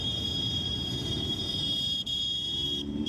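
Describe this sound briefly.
A column of motorcycles riding past at low speed, their engines rumbling together.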